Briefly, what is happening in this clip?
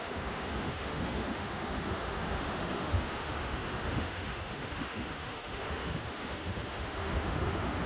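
Sea surf washing and breaking against a rocky shore in slow swells, with wind buffeting the phone's microphone as a fluctuating low rumble.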